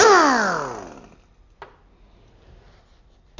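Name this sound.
cut-off tool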